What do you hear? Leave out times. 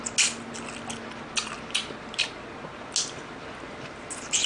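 Close-up eating sounds of masala fried chicken in red sauce being bitten and chewed off the bone: a string of short, sharp mouth clicks and smacks.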